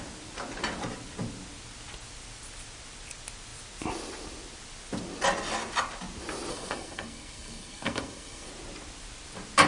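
Hands fitting wires and a circuit board into a toaster oven's sheet-metal cabinet: scattered rubbing, light clicks and knocks, with a sharper click near the end.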